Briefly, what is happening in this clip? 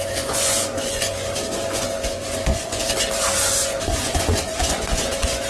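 Handling sounds of laminated croissant dough on a worktop as it is trimmed with a utility knife and rolled out with a wooden rolling pin.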